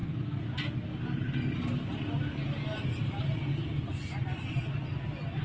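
A motorcycle engine idling steadily with a low hum, with one sharp click about half a second in, as at the opened fuel tank.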